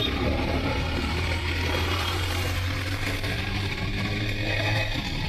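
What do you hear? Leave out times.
Motorcycle being ridden on a city road.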